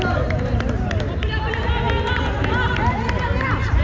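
Several voices of players and onlookers shouting and calling out across a football pitch during play, overlapping one another, with a few sharp knocks.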